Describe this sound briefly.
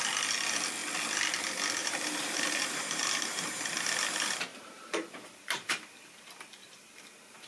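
Model railway steam locomotive's small electric motor and gears whirring as it runs along the track, swelling and fading in long spells, with a few sharp clicks in between.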